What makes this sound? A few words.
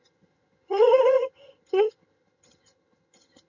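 baby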